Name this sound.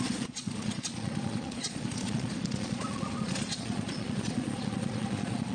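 palm fronds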